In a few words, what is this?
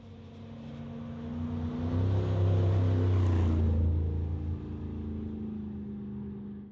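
race car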